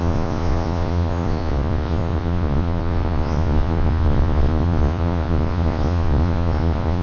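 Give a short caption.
Breeze through redwoods and hemlocks, a steady rushing over the low rumble of distant ocean surf, with fog moisture dripping from the needles.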